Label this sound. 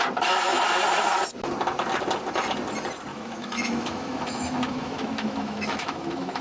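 drill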